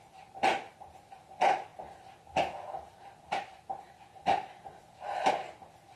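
Bare feet landing on a carpeted floor during jumping jacks, one short thud about every second, over a faint steady hum.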